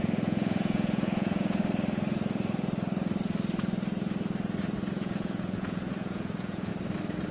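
An engine running steadily at idle with a fast, even pulse, easing slightly toward the end.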